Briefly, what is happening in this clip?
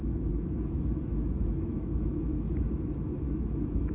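Cabin noise of a Boeing 737-800 taxiing, heard from a seat behind the wing: a steady low rumble from its CFM56 engines at taxi idle and the wheels rolling, with a faint steady hum and a few light ticks.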